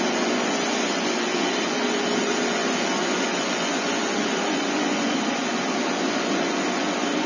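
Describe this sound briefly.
Dechangyu FC IV 3600 high-speed tissue-paper slitting machine running: a steady whir with a low hum and a faint thin high whine.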